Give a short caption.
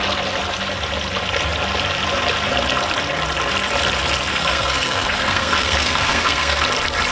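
Liquid slurping and gurgling as a submersible pump sucks the last of an herbal liquid fertilizer from the bottom of a rubber tub.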